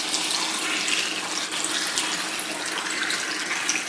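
Thin, cloudy water-kimchi brine poured in a steady stream from a jug onto stonecrop greens in a glass dish, splashing and trickling as the dish fills.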